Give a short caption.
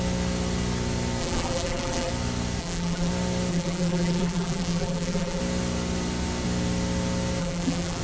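Steady electrical mains hum with several steady tones over a constant hiss.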